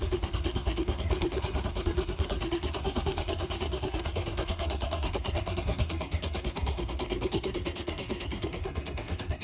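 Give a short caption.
Vintage traction engine running steadily under belt load, with a rapid, even beat, driving a long flat belt.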